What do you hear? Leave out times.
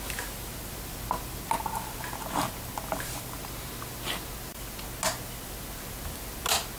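Sparse light clicks and knocks of things being handled on a workbench, about a dozen spread irregularly, a few with a short metallic ring, over a faint steady low hum.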